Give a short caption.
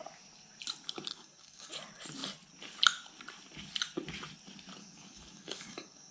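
Close-miked eating sounds: chewing and lip smacks, with wet squishing as fingers mix rice and fish curry. There are many short irregular clicks.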